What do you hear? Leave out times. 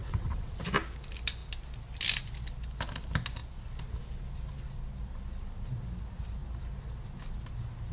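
Scattered light metal clicks and clinks of bolts being fitted and threaded by hand into an ATI Super Damper harmonic balancer.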